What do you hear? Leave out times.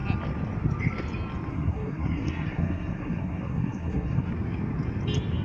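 Outdoor urban ambience: a steady low rumble with a few louder swells, and faint distant voices.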